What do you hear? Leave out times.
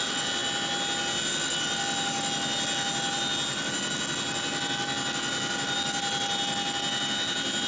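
CH-47 Chinook tandem-rotor helicopter running steadily, heard from inside the cabin with the rear ramp open. A dense, loud rush of noise carries several steady high whining tones.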